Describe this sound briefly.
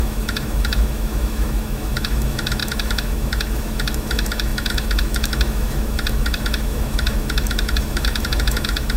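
Laptop keyboard being touch-typed with all ten fingers: a fast, uneven stream of key clicks with a few brief pauses.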